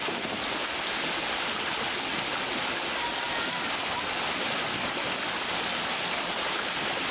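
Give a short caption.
Water pouring over a small weir into a channel, a steady loud rushing and churning, the flow high with snowmelt.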